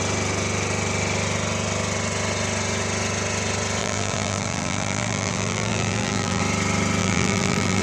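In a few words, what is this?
diesel generator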